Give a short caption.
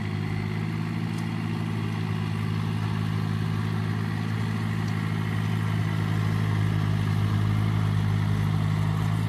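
Engine of a farm machine running steadily, with two abrupt breaks where the sound drops and resumes at a slightly different level and tone.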